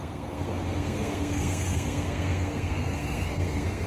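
A steady low mechanical rumble with a faint steady hum above it, growing a little louder about half a second in.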